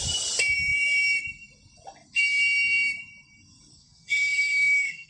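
A shrill, steady whistle-like signal sounding in three blasts about two seconds apart, the first one longer and stepping down in pitch partway through, with a low rumble under the first blast.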